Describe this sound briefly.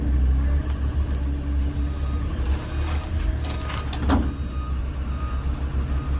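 A heavy vehicle's engine running and revving up and down.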